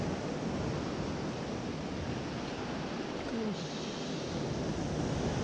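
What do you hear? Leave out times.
Sea surf breaking and washing against a rocky shore.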